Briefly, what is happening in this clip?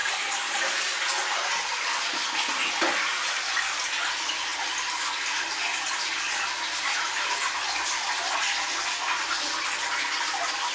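Steady rush and splash of moving aquarium water in a fish tank.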